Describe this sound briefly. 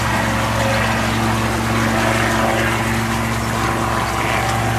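Piper L-4 Grasshopper's small four-cylinder Continental engine and propeller running as a steady drone on approach to land, the pitch shifting slightly a few times.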